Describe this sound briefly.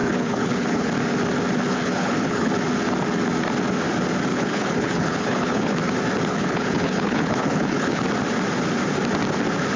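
Cessna 150's four-cylinder Continental O-200 engine and propeller droning steadily in flight, heard from inside the cabin over a constant rush of air.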